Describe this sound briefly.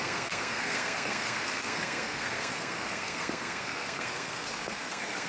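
Steady wash of rain and floodwater, with a few sharp clicks like drops hitting a hard surface.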